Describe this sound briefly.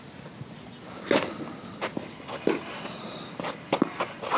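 Tennis rally.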